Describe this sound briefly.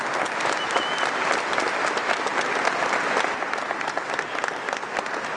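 Congregation in a church applauding the newly pronounced couple.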